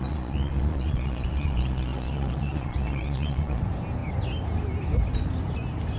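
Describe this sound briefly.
Hoofbeats of a trotting dressage horse on soft sand arena footing, with birds chirping.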